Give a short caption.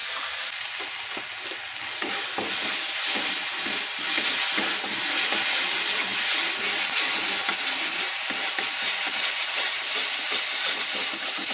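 Masala paste with chilli and turmeric powder sizzling in hot oil in a kadhai while a metal spatula stirs and scrapes it. The spices are in the frying stage of a fish curry base.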